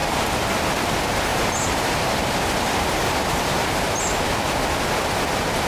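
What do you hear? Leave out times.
Steady outdoor forest ambience.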